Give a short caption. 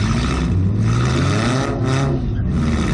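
Stripped demolition derby car's engine, heard from inside the cabin, revving up and down over and over as the car is driven hard, loud throughout.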